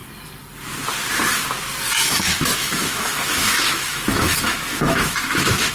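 A person getting up from a wooden bench and moving about: a string of light knocks and clatters with rustling, starting about half a second in.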